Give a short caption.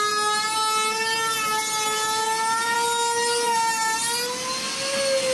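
High-speed electric power-tool motor whining at a steady pitch.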